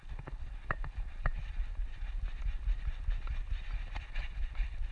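Jostling and rumble of a GoPro Hero 4 Black strapped to a walking dog, with a few sharp clicks about half a second apart in the first second and a half.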